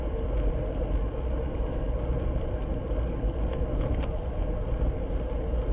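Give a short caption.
Steady wind and road noise from a bicycle riding at speed, picked up by a Fly6 camera-light mounted on the bike: wind rushing over the microphone and tyre hum, strongest in the low end, with no distinct events.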